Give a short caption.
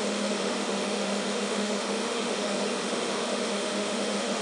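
Steady low hum with an even hiss: background room tone. No distinct sound of the gluing is heard.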